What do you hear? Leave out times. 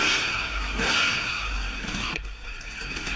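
Dirt bike engine revving up and down as the rider opens and closes the throttle along the trail.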